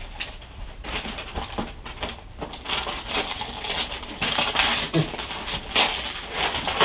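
Shiny gift-wrapping paper crinkling and tearing as a present is unwrapped, in irregular rustling crackles.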